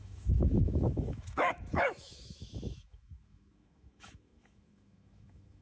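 Miniature dachshund giving two sharp barks about a third of a second apart, around one and a half seconds in, after a low rumble.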